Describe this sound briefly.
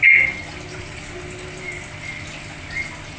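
Birds chirping.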